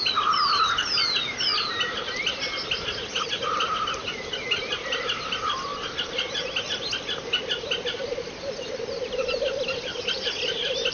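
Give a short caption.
Black grouse cocks lekking: a continuous chorus of low, bubbling rookooing from several males.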